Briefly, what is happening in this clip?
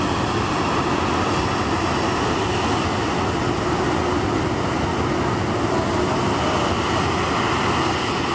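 McDonnell Douglas MD-83 airliner's two rear-mounted Pratt & Whitney JT8D turbofans at takeoff thrust through the takeoff roll and climb-out.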